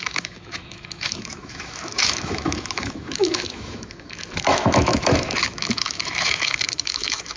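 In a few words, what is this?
candy wrapper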